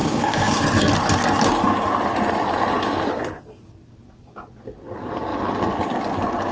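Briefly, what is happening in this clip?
Hornby OO gauge model steam locomotive (Princess Coronation class Pacific) running on its track, a steady whir of its electric motor and gears with light clicks. It is a fairly smooth, not grindy run for a model sold as a noisy runner.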